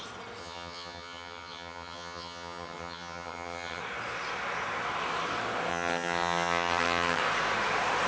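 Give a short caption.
Road traffic.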